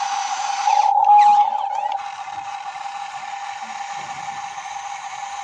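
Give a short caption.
RC model Hitachi 135US excavator's hydraulic pump running with a steady whine while the arm digs mud and swings the loaded bucket.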